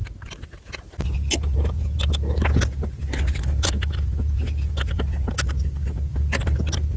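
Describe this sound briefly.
Irregular clicks and clinks of a socket wrench and extension working the bolts of an EGR valve as it is bolted back onto the engine.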